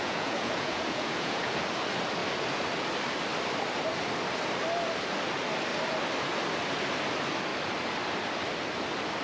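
Steady, loud rush of flowing water from a monsoon stream or waterfall, an even roar with no breaks.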